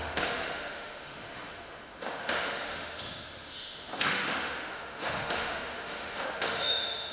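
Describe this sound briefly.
Racketball rally.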